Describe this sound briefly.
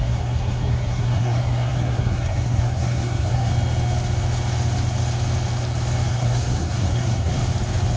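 Diesel engines of a John Deere sugarcane harvester and the tractor beside it, running steadily under load while the harvester cuts cane.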